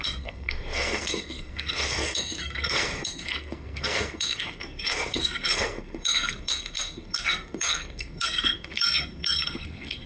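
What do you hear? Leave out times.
Eating utensils clinking and scraping against a dish, many quick clinks each with a short ringing tone, mixed with chewing.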